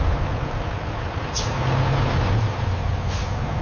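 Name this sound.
truck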